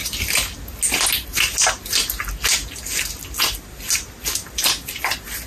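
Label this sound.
slime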